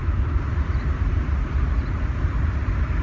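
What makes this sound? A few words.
ambient noise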